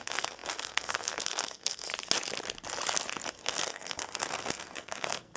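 Crinkly foil wrapper of a blind-box vinyl figure being torn open and crumpled by hand: rapid, irregular crackling that stops just before the end.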